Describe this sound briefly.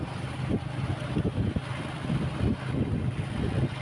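Motorcycle engine running steadily while riding along a road, heard with wind buffeting the microphone.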